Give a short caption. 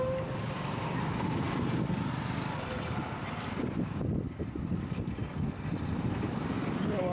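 Street traffic with small motorbike engines running and passing, over a continuous low rumble.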